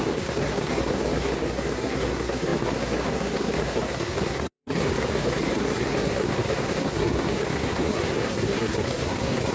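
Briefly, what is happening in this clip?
Heavy tropical rain pouring steadily on clay-tiled roofs and the wet ground around them.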